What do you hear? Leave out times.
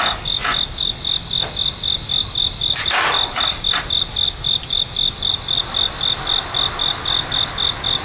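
A cricket chirping in a steady, rapid, evenly pulsed high trill throughout.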